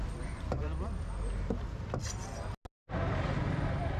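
Large knife chopping fish on a wooden block: a few sharp knocks over a steady low rumble of traffic and background voices. About three seconds in, all sound drops out for a moment.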